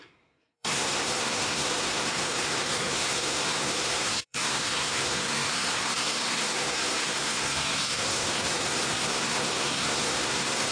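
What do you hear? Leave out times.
2x72 belt grinder running with a steady hum while a forged steel knife blade is rough-ground against its worn-out belt, the bevel pressed in with a wooden push stick, giving a loud, steady grinding hiss. It starts abruptly after a moment of near silence.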